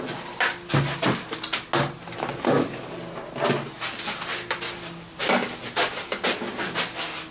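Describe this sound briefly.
Scattered knocks and rustles of a white MacBook laptop being brought in and set down on a wooden table.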